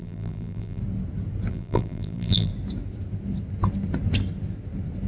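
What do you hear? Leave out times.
Scattered sharp knocks of a tennis ball on racket strings and on a hard court, five in all at uneven spacing, otherwise faint.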